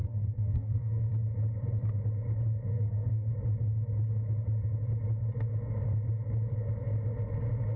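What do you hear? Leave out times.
Loud, steady rumble of a bicycle riding over wet pavement, picked up through a handlebar-mounted GoPro: road vibration and wind noise with a constant low hum, mixed with surrounding car traffic.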